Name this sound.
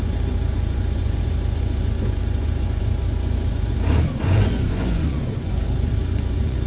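forklift engine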